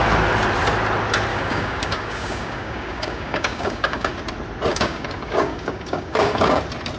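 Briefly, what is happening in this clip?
Irregular plastic clicks, knocks and rattles of a Brother HL-L2321D laser printer's casing and covers being handled and pried apart.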